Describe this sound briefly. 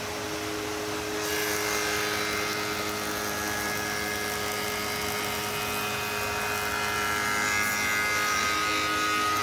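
Spindle moulder running with a steady hum.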